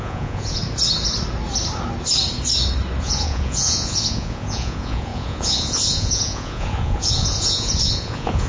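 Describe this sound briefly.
Small birds chirping in rapid, high clusters over and over, with a softer repeated call lower in pitch, above a steady low rumble of city background.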